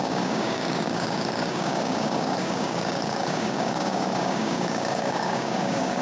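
Domestic cat purring steadily and quietly close to the microphone, the purr swelling and easing in a slow rhythm about once a second as the cat breathes.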